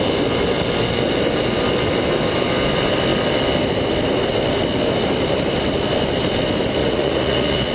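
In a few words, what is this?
motorcycle engine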